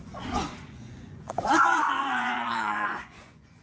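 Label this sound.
wrestling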